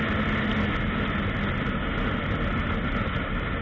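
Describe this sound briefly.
Honda CBR1000RR's inline-four engine and rushing wind at high speed, from an onboard camera.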